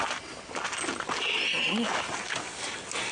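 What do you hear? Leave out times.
Irregular crinkling and crunching from a crisp snack bag being handled and chips being chewed.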